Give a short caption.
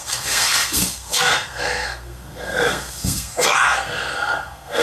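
A man breathing hard through the nose and mouth while doing pull-ups.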